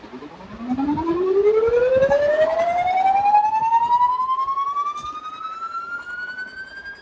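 A siren-like tone winding up: one long note that starts low about half a second in and climbs steadily in pitch, loudest near the middle.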